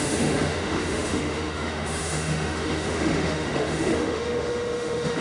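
Amtrak Northeast Regional's stainless-steel Amfleet passenger cars rolling past the platform: a steady rumble of wheels on rail, with brief high-pitched wheel squeals a few times.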